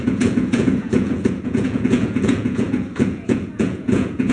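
Hammers tapping nails into small wooden craft kits, several children at once, giving quick, irregular knocks several times a second.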